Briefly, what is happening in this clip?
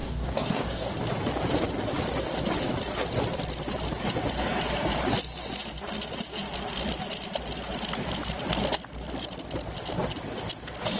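Wind rushing over a bicycle-mounted action camera's microphone at racing speed, mixed with tyre and road noise from a bunch of road bikes riding close together.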